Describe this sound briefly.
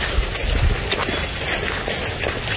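Footsteps walking along a grassy dirt trail, with irregular light crunches and scuffs throughout.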